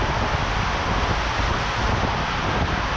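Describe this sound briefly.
Rushing water and air noise as an inflatable raft slides down the AquaDuck water coaster's tube, heard on a rider-worn camera.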